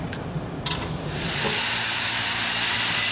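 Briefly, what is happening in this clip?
A-10 Thunderbolt II's TF34 turbofan engines whining.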